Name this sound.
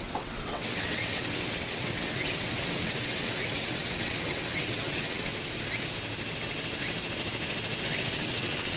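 insects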